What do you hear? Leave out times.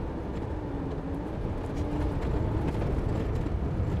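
Volkswagen Crafter van driving on a gravel road, heard from inside the cab: a steady low rumble of engine and tyres, with an engine note that wavers up and down.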